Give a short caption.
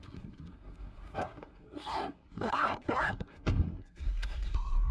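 Rustling and handling noises of gear being packed.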